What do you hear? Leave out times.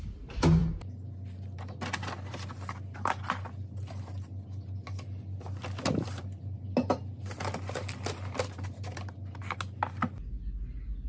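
Brown paper takeaway bag rustling and cardboard food boxes being handled, in irregular bursts of crinkling and small clicks.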